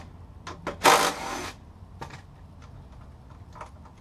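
Metal hand tools clicking and clattering against the motorcycle's front axle and fork, with two louder rasping bursts, one at the start and one about a second in, then a few lighter clicks.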